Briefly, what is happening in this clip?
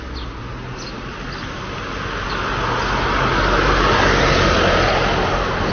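Road traffic passing close by, vehicles going past one after another over a steady low rumble, with three loud swells as they pass.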